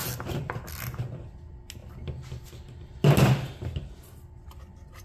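Rebuilt recoil starter of a 5.5 hp Johnson outboard turned by hand on the bench: light clicking and scraping of the pulley, then one loud clack about three seconds in, as the recoil spring pulls the pulley back, the sign that the starter is retracting as it should.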